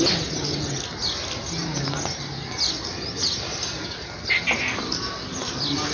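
Birds chirping in short, scattered calls over faint outdoor background noise with distant voices.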